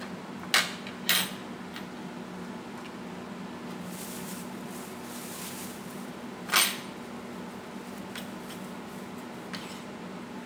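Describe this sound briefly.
Dishes being set out on a glass tabletop: a bowl, a plate and a spoon knocked and clinked into place.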